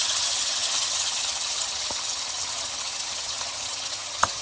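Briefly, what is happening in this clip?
Chopped onion, bell peppers, corn and peas sizzling in hot oil in a frying pan with a steady hiss. A slotted spatula stirs them, scraping and tapping the pan at irregular moments.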